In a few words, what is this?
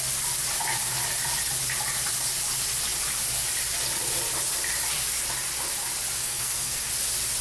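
running water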